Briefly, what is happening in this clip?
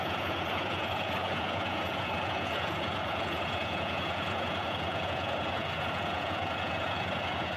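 Crown CCH 106 rice combine harvester running steadily under load as it cuts a standing rice crop, its engine and working mechanism giving a continuous dense mechanical noise.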